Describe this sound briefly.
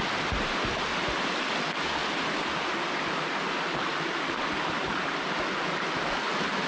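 Water of the Wedenbach brook rushing steadily down a small cascade waterfall over tufa rock.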